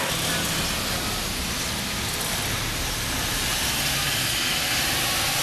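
Steady city street traffic noise, with car engines running.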